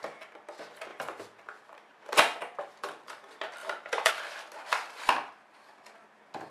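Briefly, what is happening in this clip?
Cardboard product boxes and a clear plastic packaging tray being handled and opened: a run of rustles and sharp clicks and knocks.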